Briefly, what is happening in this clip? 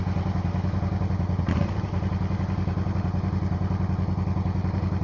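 Suzuki DL650 V-Strom's 645 cc V-twin through its stock silencer, running at low revs.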